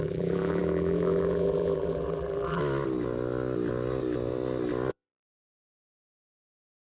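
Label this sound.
motorcycle engine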